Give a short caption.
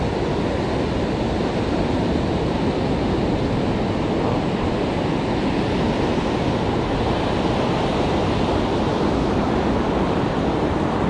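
Ocean surf: waves breaking and foamy wash running up over flat beach sand, a steady rush with no distinct breaks.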